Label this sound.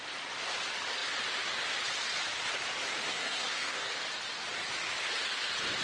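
boat wake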